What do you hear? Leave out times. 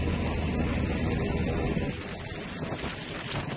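UH-60 Black Hawk helicopter running on the ground close by, its turbines and turning rotor making a loud, steady noise with a low hum.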